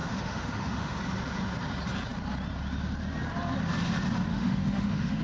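Outdoor street ambience: a steady low rumble with faint voices from people walking past.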